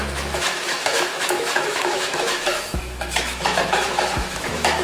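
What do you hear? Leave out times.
Wire whisk stirring a thin flour-and-water batter in a plastic mixing bowl, with quick irregular clicks and scrapes as the wires knock against the bowl.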